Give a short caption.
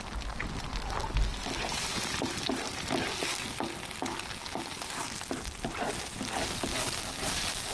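Food frying in a pan: a steady sizzling hiss with many small crackles and pops.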